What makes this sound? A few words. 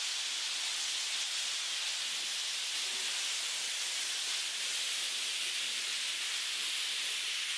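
steam locomotive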